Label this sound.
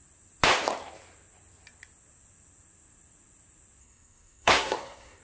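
revolver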